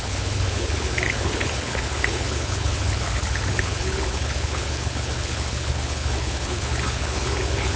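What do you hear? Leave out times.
A steady low hum throughout, with faint, scattered small clicks and rustles from gloved hands handling a silicone resin mold and its tools.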